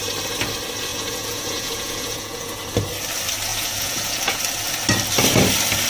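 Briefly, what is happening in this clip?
Sliced onion and tomato sizzling in a nonstick frying pan as a plastic spatula stirs them. The spatula scrapes and knocks against the pan now and then.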